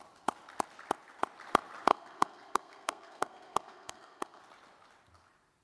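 Small audience applauding: one pair of hands clapping sharply and evenly about three times a second over softer scattered clapping, dying away about four and a half seconds in.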